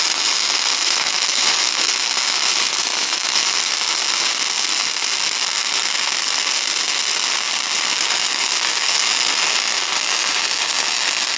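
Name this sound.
welding arc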